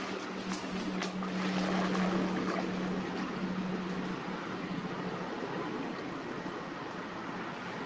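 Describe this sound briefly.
Steady rush of running water.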